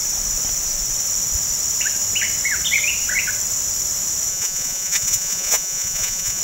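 Steady high-pitched insect chorus, like crickets trilling without pause, with a short run of bird chirps about two to three and a half seconds in.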